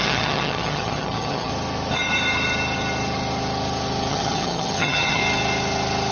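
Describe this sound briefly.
Five-axis gantry CNC machine drilling a welded steel machine-bed frame.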